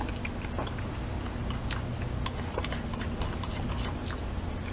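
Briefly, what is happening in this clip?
A person eating udon noodle soup.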